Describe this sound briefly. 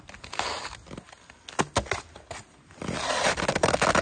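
Gear being handled at the waist.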